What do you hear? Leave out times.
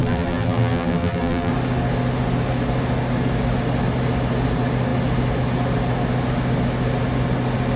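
A steady low hum under an even hiss.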